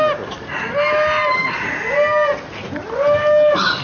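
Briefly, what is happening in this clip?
A farm animal calling again and again.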